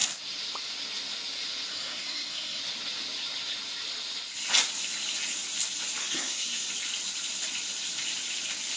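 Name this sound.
frying fish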